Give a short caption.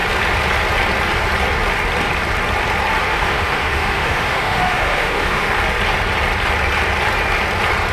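A concert hall audience applauding: a brief hush.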